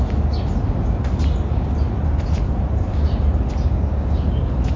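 Outdoor ambience with small birds chirping now and then over a steady low rumble.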